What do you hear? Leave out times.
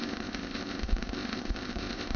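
A motor running at a steady pitch over heavy low rumble.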